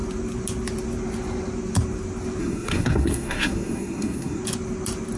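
Plastic Lego pieces clicking and clattering as they are handled and pressed together: scattered sharp clicks, with a quick cluster of several about two and a half seconds in, over a faint steady hum.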